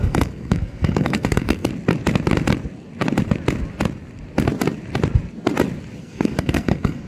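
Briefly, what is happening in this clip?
Aerial fireworks shells bursting overhead in a rapid barrage of bangs and crackles.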